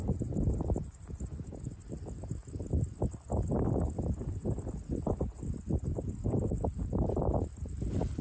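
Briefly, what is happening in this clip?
Irregular low rumbling and buffeting, typical of wind on the microphone outdoors, with a faint steady high hiss.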